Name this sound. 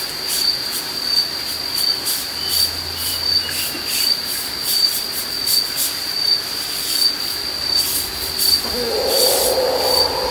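insect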